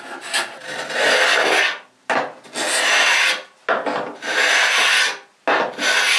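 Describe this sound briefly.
A hand paint scraper drawn over and over across a wooden cabinet, scraping off the old, brittle shellac finish.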